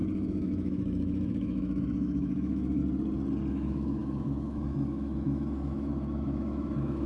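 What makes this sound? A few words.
RC sound module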